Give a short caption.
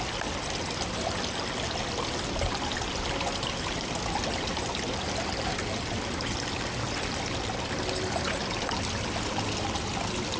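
Water pouring and trickling steadily into a garden koi pond, with a few brief sharp clicks over it.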